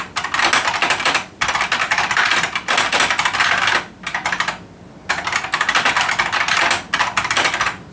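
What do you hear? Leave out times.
Computer keyboard being typed on in quick bursts of clicks with short pauses between them.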